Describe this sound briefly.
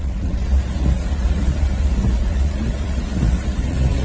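Rain falling, with heavy, steady wind rumble buffeting the microphone as the camera travels along a muddy track.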